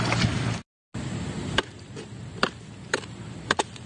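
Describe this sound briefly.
A stone pounding the top of a wooden stake, driving it into packed earth.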